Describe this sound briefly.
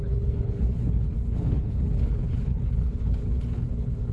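Car climbing a steep cobblestone street, heard from inside the cabin.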